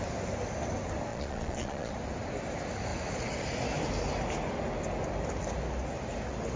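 Steady outdoor city noise: a low rumble of traffic with wind buffeting the microphone, and a few faint clicks.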